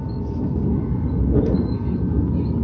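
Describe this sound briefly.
Commuter train running along the track, heard from on board.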